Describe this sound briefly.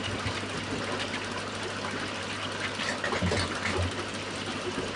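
Aquarium filter running: a steady trickle of water over a low, constant hum.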